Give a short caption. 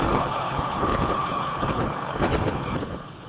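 Helicopter hovering close overhead: steady rotor and engine noise with a high turbine whine held on one pitch, and irregular sharp knocks through the first part.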